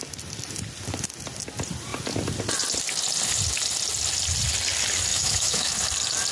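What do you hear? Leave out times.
Vegetables sizzling in hot oil in a wok over a wood fire.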